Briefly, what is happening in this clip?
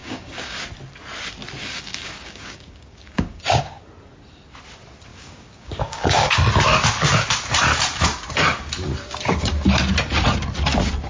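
A French bulldog's noisy breathing and grunts, heard in uneven stretches.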